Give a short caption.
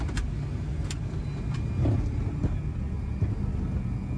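Fokker 100 cockpit noise during the landing rollout: a steady low rumble from the wheels on the runway and the engines.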